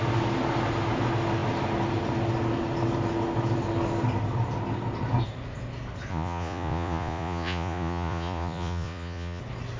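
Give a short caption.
Cricut Maker 3 cutting machine's motors running as it loads the vinyl mat, drawing it through the rollers and back with a steady hum.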